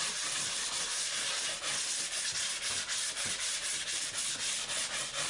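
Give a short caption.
Hand dry-sanding of cured filler on a canvas canoe hull with a sanding sponge.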